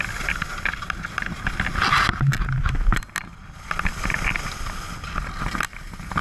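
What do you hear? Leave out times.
Skis sliding and carving over soft snow, an uneven hiss and scrape, with wind rushing over the microphone.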